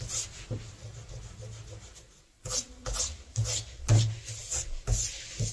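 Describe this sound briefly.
Eraser rubbing on drawing paper in short, irregular scrubbing strokes.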